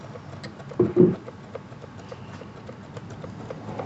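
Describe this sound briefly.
Plastic throttle trigger and linkage in a Stihl TS 400 concrete saw's rear handle being worked by hand, giving small clicks throughout.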